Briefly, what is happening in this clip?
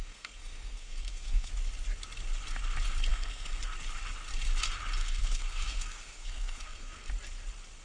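Wind buffeting the microphone of a camera on a mountain-bike rider descending a dirt trail, with tyre noise on the dirt and scattered rattles and knocks from the bike over rough ground.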